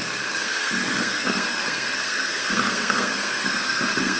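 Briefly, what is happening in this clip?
Electric hand mixer running steadily, its beaters churning thick cake batter in a bowl.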